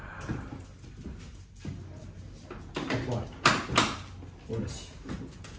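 A Foppapedretti Up3 pram chassis carrying an infant car seat is pushed across a tiled floor: the wheels roll quietly and the frame gives scattered clicks and knocks, the two loudest about three and a half seconds in.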